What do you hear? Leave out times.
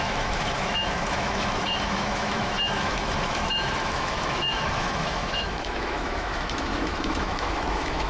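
HO-scale model trains running on a layout, a steady rumbling noise throughout.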